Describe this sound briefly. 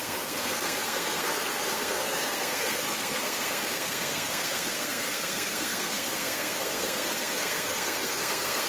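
Muddy floodwater rushing across a road and churning around tree trunks: a steady, unbroken rush of water.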